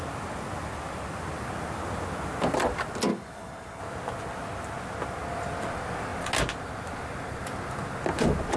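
Sharp knocks and clunks over a steady low rumble: two close together about three seconds in, a single one past the middle, and a quick cluster of three near the end.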